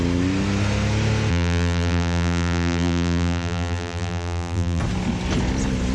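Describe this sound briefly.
Can-Am Maverick X3 Turbo side-by-side's turbocharged three-cylinder engine being driven, its revs climbing and dropping again in repeated sweeps as it accelerates and backs off.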